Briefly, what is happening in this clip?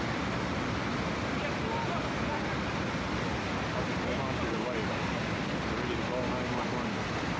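River rapids rushing steadily: a continuous, even noise of whitewater pouring over rocks, with faint voices in the background.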